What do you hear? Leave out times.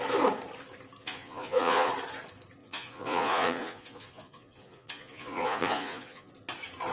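A metal ladle stirring watery mutton curry in an aluminium pressure cooker.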